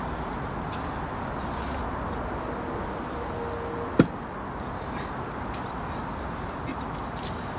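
Steady outdoor hiss as a magnet-fishing rope hauls a long metal pole out of the river, with one sharp knock about three and a half seconds in.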